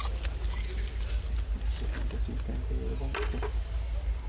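Steady high-pitched insect drone with a low rumble beneath it, a few small clicks, and a brief soft call about three seconds in.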